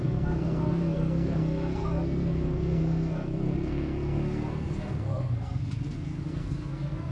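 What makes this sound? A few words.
car engine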